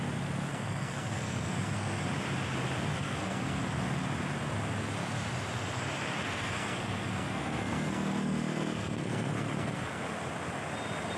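Heavy rain falling steadily on a paved street, with motor traffic passing on the wet road; one vehicle is loudest about eight and a half seconds in.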